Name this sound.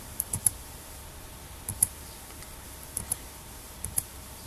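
computer keyboard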